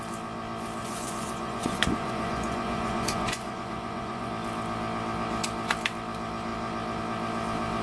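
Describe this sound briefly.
Small hand nippers snipping the flower clusters off a pieris japonica cutting.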